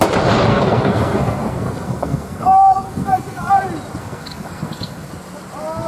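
A field gun firing a blank round about a third of half a second in: one sharp bang followed by a long rumbling echo that dies away over about two seconds. One and a half to three and a half seconds in, a voice calls out loudly.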